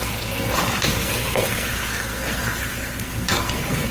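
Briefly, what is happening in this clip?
Chicken pieces frying and sizzling with masala in a steel pot while a long-handled spoon stirs them, knocking and scraping against the pot at irregular moments.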